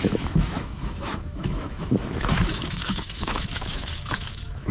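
Knocks and rustling as a freshly landed speckled sea trout is grabbed and handled on a plastic kayak deck, with the lure's treble hooks still in its mouth. About halfway through, a steady hiss lasting around two seconds covers the handling noise.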